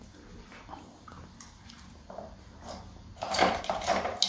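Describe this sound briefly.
Dog pushing and turning the rotating plastic tubes of a treat puzzle toy: scattered light plastic clicks.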